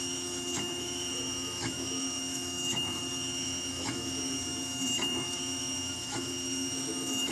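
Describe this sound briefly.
Printrbot Simple Metal 3D printer at work.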